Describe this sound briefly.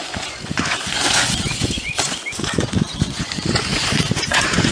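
Mountain bike riding over a dirt trail.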